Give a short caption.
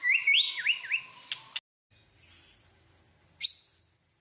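White-rumped shama with piebald 'blorok' plumage singing: loud fluting whistles and chirps.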